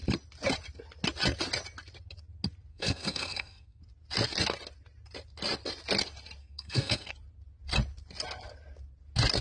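Long-handled metal hand claw raking and scraping through packed ashy dirt, in repeated short strokes, over a dozen in all, with a sharper strike near the end.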